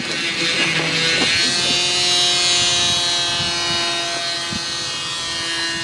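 Small handheld electric power tool running steadily with a high whine over a hiss; the hiss swells through the middle and eases off.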